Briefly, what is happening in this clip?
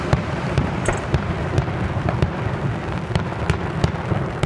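Daytime fireworks display.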